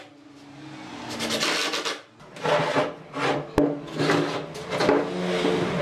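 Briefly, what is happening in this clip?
Cordless drill driving a screw into a wooden table frame.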